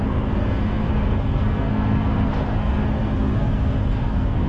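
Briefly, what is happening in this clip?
Ride-along sound from a motorcycle in city traffic: steady wind and road rumble with a low engine hum.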